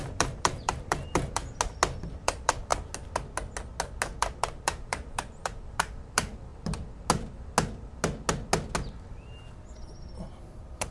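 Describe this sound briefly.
Mallet tapping a vinyl Screen Tight cap onto its track.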